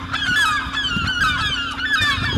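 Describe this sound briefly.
A large flock of birds calling all at once: many overlapping honking calls without a break, over a steady low hum.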